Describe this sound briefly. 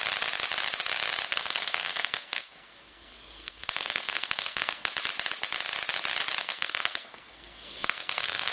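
A 200-gram ground fountain firework spraying sparks.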